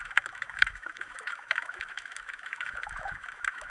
Kos, Greece, yachts pier underwater